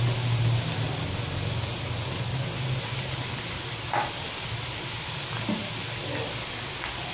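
Grated carrot and beetroot frying in oil in a wok, a steady sizzle as a steel spatula stirs them. Two sharp clinks of the spatula against the pan, about four and seven seconds in.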